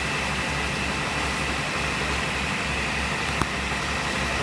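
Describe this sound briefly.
Fire engine's engine running steadily, a low pulsing hum under a wash of noise.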